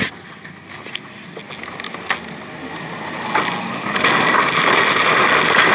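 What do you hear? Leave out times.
Shopping cart rolling fast over a concrete sidewalk.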